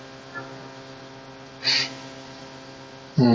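Steady electrical mains hum on the recording, with a short breath about one and a half seconds in and the start of a drawn-out spoken hesitation near the end.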